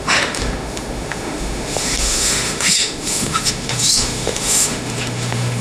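A few faint rustles and soft clicks from someone moving about on a tiled kitchen floor, with one sharper click about two seconds in.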